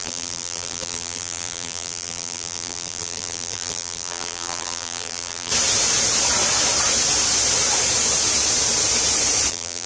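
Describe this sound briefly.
RE12 LDPE plastic grinder with its blower running: a loud, steady rush of air over a low machine hum.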